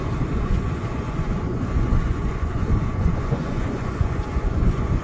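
Wind buffeting the microphone, a steady rumbling noise with gusts that rise and fall throughout.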